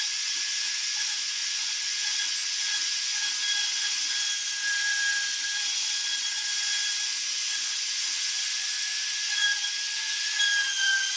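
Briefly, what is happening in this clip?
Homemade CNC router carving a wooden board: the spindle motor runs with a steady high whine while the bit cuts the wood with a continuous hiss.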